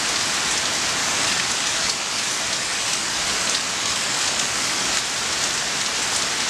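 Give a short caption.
Rainstorm: a steady downpour falling on leafy trees and grass, an even, unbroken hiss.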